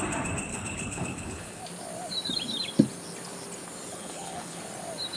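Night insects trilling in rapid pulses. After about a second and a half this gives way to a countryside morning chorus: a steady high insect hum, two short bursts of bird chirps and a few softer, lower bird calls, with one sharp click about halfway.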